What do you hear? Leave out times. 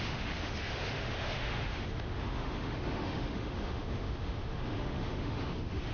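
Wind buffeting the microphone of a snowboarder riding downhill.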